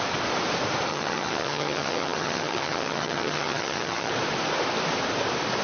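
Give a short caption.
Waterfall: water pouring down a rock face in many streams, a steady full rushing hiss.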